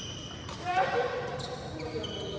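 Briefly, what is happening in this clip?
Badminton doubles rally on an indoor court.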